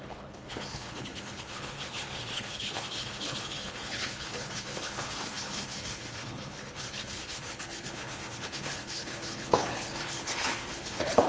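Abrasive pad scrubbed by hand back and forth over a wet metal plate, a steady run of quick scratchy strokes. There are a couple of sharper knocks near the end.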